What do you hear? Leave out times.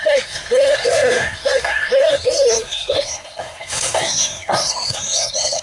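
Common babbler nestlings begging.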